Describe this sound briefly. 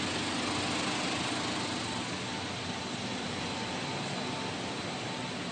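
A chocolate cereal flake extrusion production line running: a steady mechanical din of motors and conveyors with several steady whining tones.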